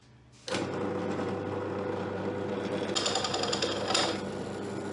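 Ryobi Exactline benchtop drill press starting up and running with a steady hum. About three seconds in, the bit bites into the aluminium bar and a harsh high-pitched rasping cuts over the motor for about a second, then eases back to the plain running hum.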